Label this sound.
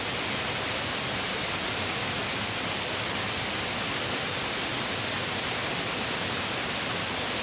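river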